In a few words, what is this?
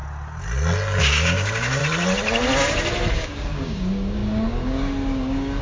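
car engine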